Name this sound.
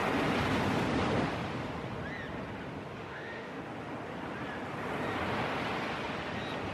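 ocean waves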